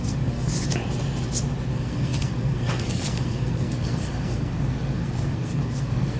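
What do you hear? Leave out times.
Trading cards being handled and sorted.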